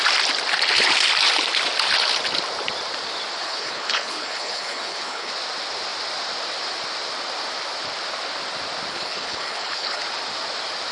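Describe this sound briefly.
Steady rushing of stream water.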